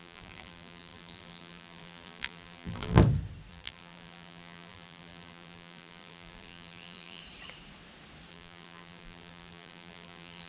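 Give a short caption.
Birds chirping in short, rapid series over quiet outdoor ambience.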